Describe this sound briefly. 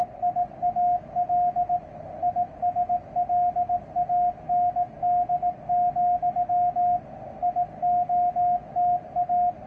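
Morse code (CW) from the ARRL bulletin coming out of a Yaesu ham radio transceiver: a single steady tone keyed on and off in dots and dashes over band noise.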